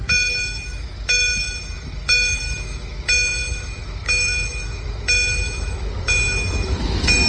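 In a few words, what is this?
crossing bell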